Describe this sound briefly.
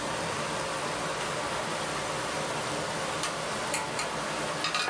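Chicken pieces deep-frying in hot oil in an iron kadai, a steady, even sizzle.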